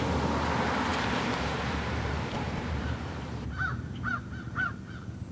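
A passing car's noise fading as it drives away, then a crow cawing repeatedly, about two caws a second, starting near three and a half seconds in.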